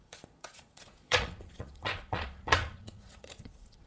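Tarot cards being shuffled and handled over a tabletop: a run of quick card slaps and rustles, loudest in the middle, with soft thuds as cards meet the table.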